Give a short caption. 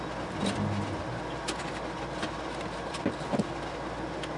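Perforated metal top cover plate of a power-supply chassis being handled and lifted off.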